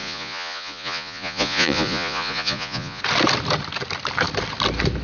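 Dry fallen leaves rustling and crackling in scattered crackles as a person shifts around buried in a leaf pile, with a low rumble near the end.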